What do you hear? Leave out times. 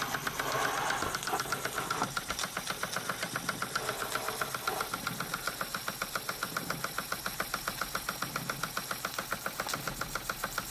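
Wilesco R200 toy steam engine running steadily, its single cylinder chuffing in a rapid, even beat.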